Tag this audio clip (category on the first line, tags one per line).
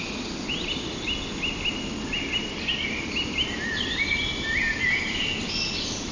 Soundscapes > Nature
alice-holt-forest
data-to-sound
artistic-intervention
Dendrophone
soundscape
nature
raspberry-pi
field-recording
phenological-recording
sound-installation
modified-soundscape
weather-data
natural-soundscape